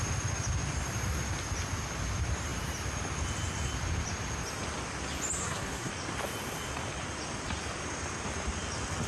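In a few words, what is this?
insects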